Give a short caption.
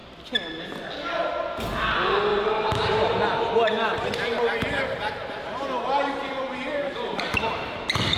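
A basketball being dribbled on a hardwood gym floor, bouncing several times, while people talk.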